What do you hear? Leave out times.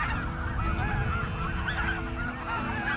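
Large flock of wild geese calling: a dense chorus of many overlapping honks and yelps that goes on without a break.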